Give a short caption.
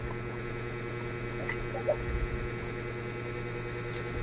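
A steady electrical hum with several fixed tones runs throughout. Now and then there are soft clicks and taps of a metal fork against a styrofoam food container.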